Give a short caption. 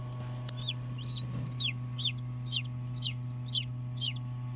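A chick peeping.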